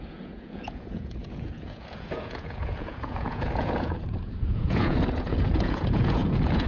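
2020 Vitus Sommet CRS mountain bike ridden over a dirt trail, its tyres rumbling on loose ground, with small clicks and rattles from the bike. Wind noise on the action-camera microphone builds with speed, growing louder and loudest from about five seconds in.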